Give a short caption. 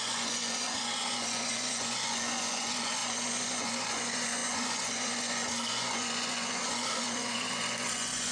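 J.A. Fay & Egan drill press fitted with a hollow-chisel mortising attachment, running with a steady motor hum while its square chisel and auger bore into a wooden board with a rasping cutting noise.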